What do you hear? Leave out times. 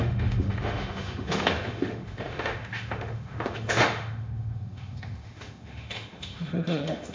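Scattered clicks and knocks as a Toyota Tacoma grille and its small fasteners are handled on a workbench.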